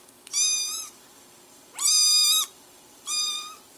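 Kitten mewing: short, high-pitched calls about a second apart. One ends just at the start, three more follow, and the one about two seconds in is the loudest.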